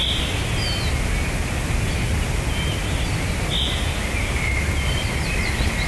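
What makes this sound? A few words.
songbird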